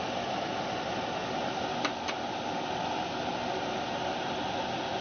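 Steady whooshing noise, with two light clicks close together about two seconds in.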